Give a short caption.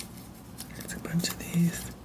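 Rustling of paper embellishment pieces being handled, with soft whispered muttering.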